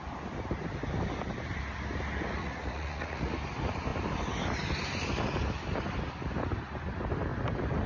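A car passing on the road, its tyre and engine noise swelling to a peak about halfway through, with wind buffeting the microphone.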